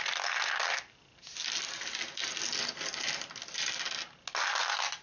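Many tiny plastic miniature toys clattering and rattling against each other and a clear plastic box as they are pushed and packed in by hand, with two brief pauses.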